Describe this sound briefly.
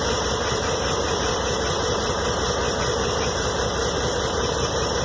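Old wheel loader's diesel engine running cold just after a cold start, without a block heater or ether.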